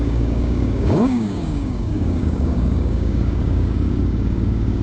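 2005 Suzuki GSX-R600's inline-four engine running low, revving up sharply about a second in and dropping straight back down, then carrying on at low revs.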